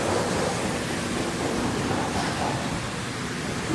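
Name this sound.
spray gun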